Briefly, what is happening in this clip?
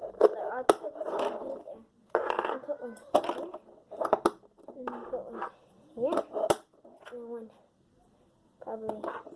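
A girl's voice, talking or half-singing indistinctly, with scattered sharp clicks and knocks of hard plastic toy building blocks being handled and snapped together.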